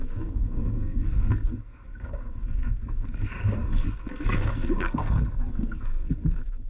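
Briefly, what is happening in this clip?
Water rushing past a GoPro held underwater on a windsurf foil, heard muffled through the camera housing as a steady low rumble.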